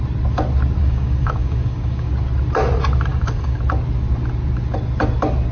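Light plastic clicks and taps as a Lefoo pressure switch cover is fitted back onto an air compressor's pressure switch. There are a handful of scattered clicks, with one louder click about three seconds in, over a steady low hum.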